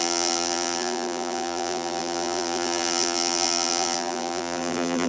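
Craftsman 6-inch bench grinder's electric motor running at a steady speed of about 3600 RPM: a steady hum with a high hiss. About four seconds in the hiss drops away, and the hum fades soon after.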